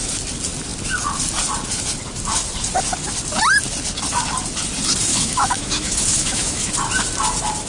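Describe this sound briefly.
Chihuahua puppies whining and yipping in short, high calls scattered throughout, some sliding up or down in pitch.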